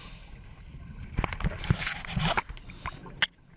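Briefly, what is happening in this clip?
Scuba diver breathing hard through a regulator, heard on an underwater camera: heavy breaths and gurgling exhaust bubbles, with a few sharp knocks.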